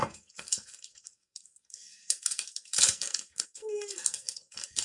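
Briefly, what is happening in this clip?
Thin paper pages of a comic book being turned and handled, rustling and crinkling in irregular bursts.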